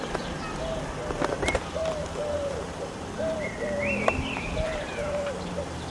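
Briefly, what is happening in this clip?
Birds calling.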